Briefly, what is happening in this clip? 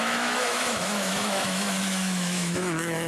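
Rally cars' engines at full throttle on a tarmac special stage, one car after another. The engine note climbs and holds high through two long loud stretches, dipping in pitch between them as the cars lift off and brake into the bend.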